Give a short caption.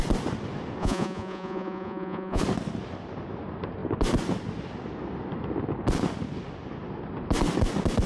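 Aerial fireworks shells bursting.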